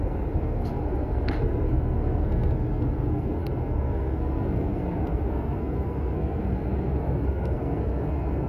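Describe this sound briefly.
Bus running along a road, heard from inside.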